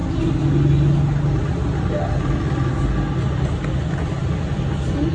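Steady low background rumble, with faint voices now and then.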